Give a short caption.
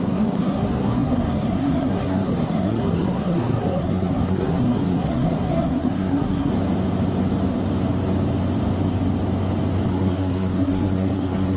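Cessna light airplane's piston engine and propeller droning steadily in cruise, heard from inside the cabin.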